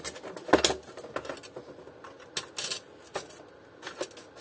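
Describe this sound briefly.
Plastic vacuum cleaner housing being turned over and handled on a workbench: scattered clicks and knocks of plastic against the bench and small tools, coming in clusters with quiet gaps between.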